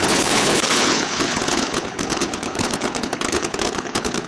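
Aerial fireworks bursting and crackling: a dense run of rapid, overlapping sharp pops and cracks over a rumbling wash, loudest in the first second.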